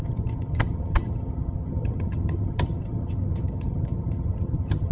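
Light, irregular clicks and taps of small tools and parts being handled on a Nakamichi 680ZX cassette deck's tape transport, over a faint low hum.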